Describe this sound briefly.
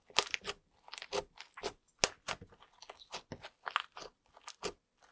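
Fluffy slime studded with foam beads being squeezed, poked and pressed by hand.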